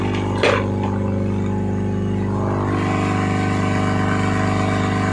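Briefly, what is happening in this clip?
Hot air rework gun blowing steadily with a constant hum, heating a phone's USB-C charging jack so that it can be lifted off its circuit board.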